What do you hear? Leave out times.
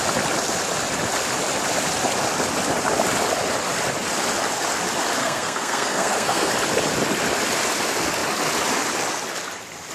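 A sailboat's bow wave rushing and splashing along the hull while under way, with wind on the phone's microphone.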